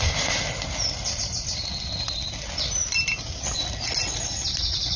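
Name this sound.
magnesium flare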